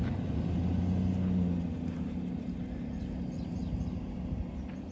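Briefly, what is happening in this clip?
Chevrolet Silverado's 5.3-litre V8 running steadily with a low hum.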